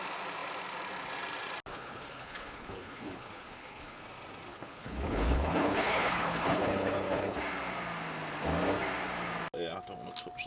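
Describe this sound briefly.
Ford 1.0-litre EcoBoost three-cylinder turbo engine breathing through an open cone-filter induction kit, idling and being blipped in a series of quick revs that rise and fall.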